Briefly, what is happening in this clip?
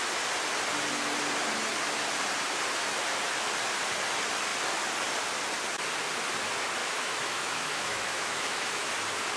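Small garden waterfall spilling over rocks into a pond: steady splashing and trickling, an even rushing hiss.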